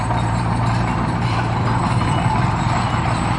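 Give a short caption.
Komatsu D20P small crawler bulldozer's diesel engine running steadily under load as the machine pushes crushed gravel, a constant low hum with no let-up.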